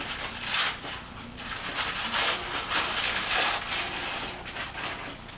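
A spatula scraping and rustling in irregular strokes as it spreads icing over the side of a cake, the clearest strokes about half a second in and twice more in the middle.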